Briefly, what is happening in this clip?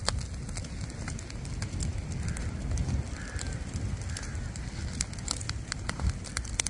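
Open fire burning hard, crackling with frequent sharp pops over a steady low rumble. Faint short bird calls come through a few times.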